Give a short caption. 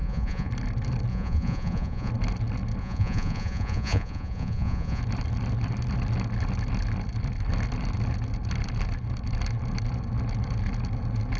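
Wind rushing over the microphone of a bike-mounted action camera at racing speed: a loud, steady low rumble with constant crackling buffets.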